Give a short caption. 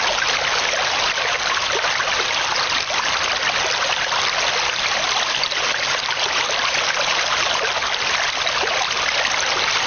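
Steady, even rushing noise with no pitch or rhythm, like running water, unchanging throughout.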